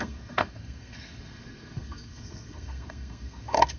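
Handling noise of a paper cartridge oil filter in the hand: a couple of sharp clicks in the first second and a brief louder rustle just before the end, over a steady low rumble.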